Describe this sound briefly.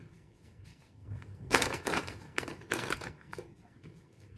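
Plastic potato chip packet crinkling as it is handled, in three bouts of rustling with quieter rustles between.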